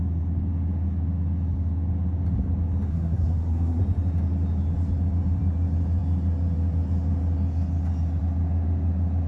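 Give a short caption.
Kubota compact track loader's diesel engine running steadily under load while grading soil with a blade.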